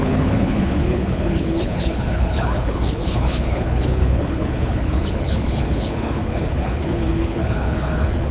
Sao Paulo, Praca da Sé